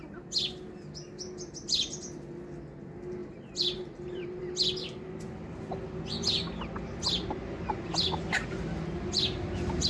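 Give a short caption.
Birds chirping among foraging backyard chickens.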